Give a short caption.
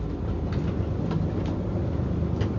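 Fishing boat's engine and net hauler running steadily with a low hum, with scattered clicks and knocks as lobster nets are pulled in and handled on deck.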